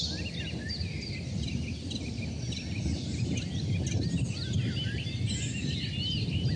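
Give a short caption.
Outdoor night ambience.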